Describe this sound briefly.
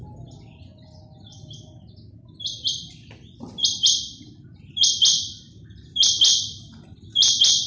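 Caged quail calling.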